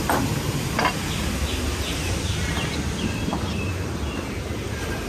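Outdoor ambience: small birds chirping faintly over a steady low background noise, with a couple of brief clicks near the start.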